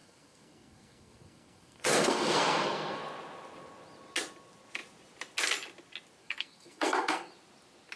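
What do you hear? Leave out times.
One shot from an Austrian M95 long rifle firing 8x50mmR handloads.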